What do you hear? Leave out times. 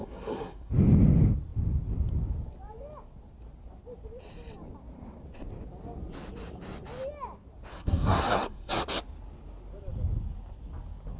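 Compressed air from a blow gun hissing through a dusty scooter air filter element in several short bursts.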